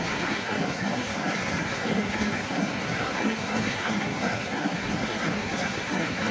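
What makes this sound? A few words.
train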